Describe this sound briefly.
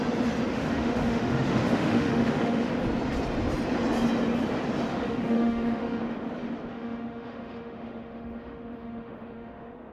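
Double-stack intermodal freight cars rolling past on the rails: a loud rumble and rattle with a steady hum and clicking wheels over the rail joints.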